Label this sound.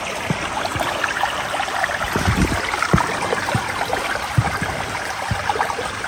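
stream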